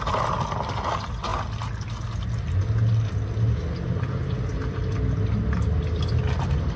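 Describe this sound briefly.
Used engine oil draining in a thin steady stream from the oil pan of a 2007 GMC Yukon into a catch can during an oil change.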